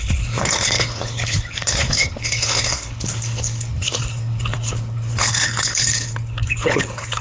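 Handling noise: irregular rustling, crunching and light clinking as fishing lines and tins are handled.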